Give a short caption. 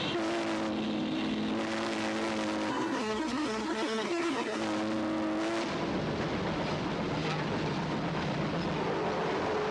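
Cab noise of US Army 2-8-0 steam locomotive No. 610 under way, a steady din of the running engine and the wheels on the rails.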